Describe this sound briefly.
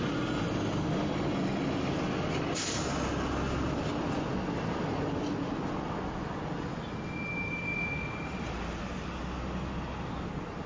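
Empty intermodal freight cars rolling along the track, a steady low rumble of wheels on rail.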